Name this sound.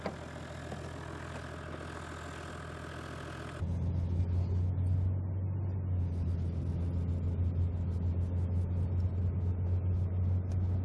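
car engine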